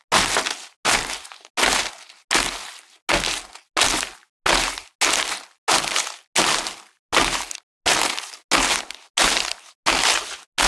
Footsteps Leaves+Dirt 2
Boots, Dirt, effect, Foley, Footstep, Footsteps, Grass, Ground, Leather, Microphone, NTG4, Paper, Path, Pathway, Rode, Rubber, Run, Running, Shoes, sound, Stroll, Strolling, Studio, Styrofoam, Tape, Walk, Walking